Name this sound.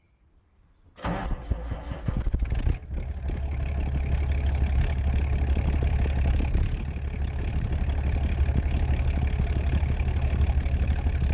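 tractor engine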